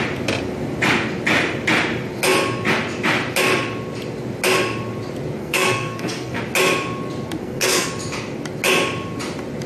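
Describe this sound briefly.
Solenoid valves of a Zanasi industrial inkjet printhead clicking as they are fired one at a time from a push-button test panel, a check of each valve after its plug has been replaced and adjusted.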